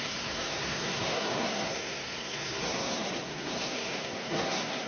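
Horizontal stationary steam engine with a large flywheel running under steam: a steady rush and hiss of steam with a faint, slow, recurring beat.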